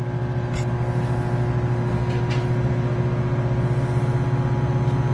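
Microwave oven running with a steady hum. Short knocks from a knife cutting into an avocado: one about half a second in and a quick cluster near the end.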